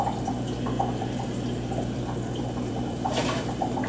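Low steady hum with faint, irregular light ticks, and a brief rustle a little after three seconds in.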